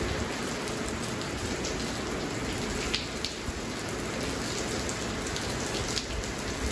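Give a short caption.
Steady rain falling on a paved concrete yard: a dense, even hiss with many scattered sharper drop impacts.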